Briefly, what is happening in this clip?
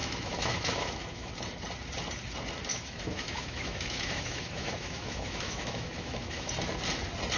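Wire shopping cart rolling over a concrete warehouse floor, its wheels and basket rattling steadily.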